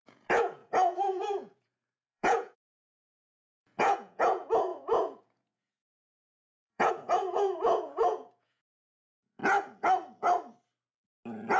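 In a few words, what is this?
dog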